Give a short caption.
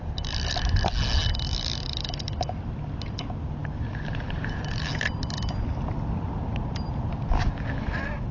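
Steady wind rumble on the microphone.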